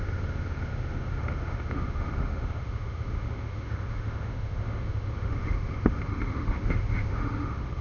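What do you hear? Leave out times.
Motorcycle engine running at low speed with a steady low rumble, heard from the rider's helmet, with a few short sharp clicks along the way.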